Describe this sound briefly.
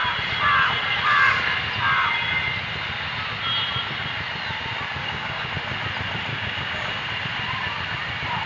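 A bird calling.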